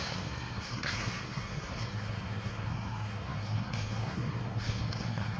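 Steady low rumble with a few sharp, scattered knocks, one about a second in and others near four and five seconds; the knocks fit a frontenis ball being bounced and handled on the concrete court.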